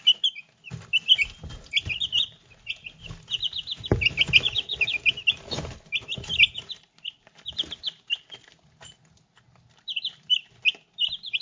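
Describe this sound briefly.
Three-week-old chicks peeping in a steady stream of short, high chirps while they peck feed from a ceramic dish.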